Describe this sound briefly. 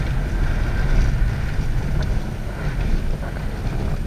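Car engine running at varying revs, rising and falling as the car is driven and drifted on ice, with tyre and wind noise, heard from inside the cabin.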